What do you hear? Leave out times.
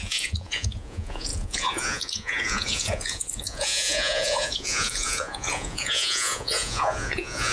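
Close-miked mouth sounds of a person chewing a mouthful of halwa puri: irregular chews and bites.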